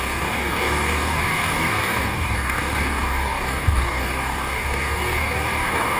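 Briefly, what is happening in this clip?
Racing kart engine running hard on a dirt oval, heard from on board, its pitch rising and falling with the throttle, with other karts' engines running close by. A few brief knocks stand out.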